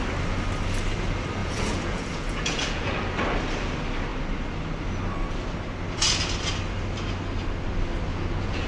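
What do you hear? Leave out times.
High-reach demolition excavator working on a concrete tower: a steady low engine drone, with a series of short crunching crashes as its attachment breaks steel-reinforced concrete.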